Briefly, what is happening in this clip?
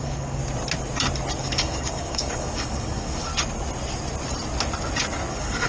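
Scattered clicks and knocks of hands and tools handling a car's intercooler and its mountings.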